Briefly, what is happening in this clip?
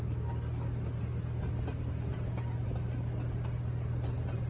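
The engine of a small heritage timber-railway train running steadily as it moves along, heard from on board: a loud, even low drone.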